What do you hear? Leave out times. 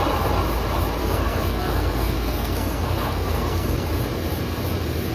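Steady low hum and rumble of outdoor background noise.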